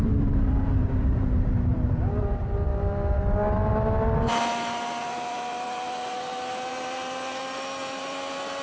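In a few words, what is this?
motorcycle engine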